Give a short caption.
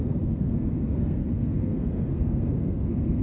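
Steady low cabin noise of a passenger airliner: the rumble of the engines and airflow heard from inside the passenger cabin.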